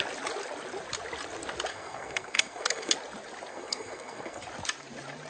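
Stream water rushing and splashing close by, with many scattered sharp clicks and splashes.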